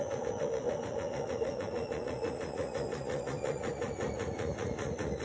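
Indesit front-loading washing machine running a spin, its drum making a fast, even rhythmic beat over a dense rumble, while the motor's whine falls slowly in pitch as the spin winds down.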